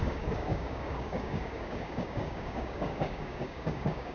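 Chennai EMU suburban local train running at speed, heard from inside the coach: a steady low rumble with its wheels clattering over the track.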